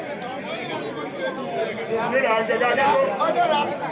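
Several people talking at once in overlapping chatter. A nearer voice grows louder from about two seconds in.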